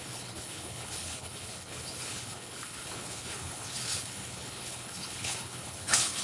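Steady high-pitched insect drone over quiet outdoor background, with brief rustles about four seconds in and a sharper snap just after six seconds.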